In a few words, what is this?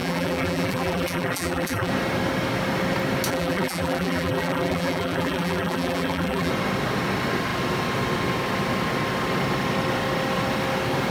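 machinery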